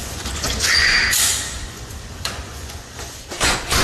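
A house door from the garage being opened and shut: a short squeak about a second in, then a thump as it closes near the end.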